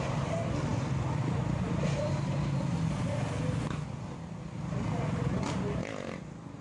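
Dirt bike engines running loud and steady, easing off briefly about five and a half seconds in before coming back up, with voices in the background.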